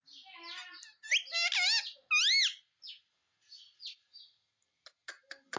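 Rose-ringed (Indian ringneck) parakeet vocalising: soft chattering, then several loud shrill calls that each rise and fall in pitch within the first three seconds, followed by quieter short chirps. Near the end come a few sharp clicks.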